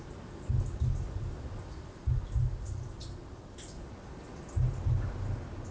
Stalos, Crete, in a concrete tube
some tube coming to the beach...you can hear the main street of the town through it